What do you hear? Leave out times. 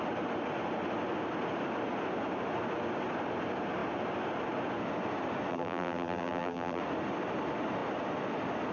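Steady rush of air and engine noise inside a jet tanker aircraft in flight.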